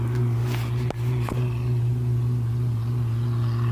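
A steady low hum, with two sharp clicks about a second and one and a half seconds in.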